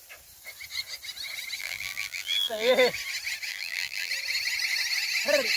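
Sheep bleating twice, each a short quavering call, the first about two and a half seconds in and the second near the end. Behind the bleats runs a faint, high, fast-pulsing chirr.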